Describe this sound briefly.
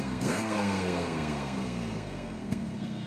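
Yamaha RX115's two-stroke single-cylinder engine idling with a rapid, steady beat.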